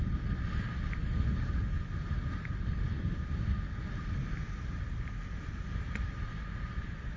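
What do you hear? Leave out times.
Wind buffeting the microphone as a steady low rumble, with a faint thin whine above it.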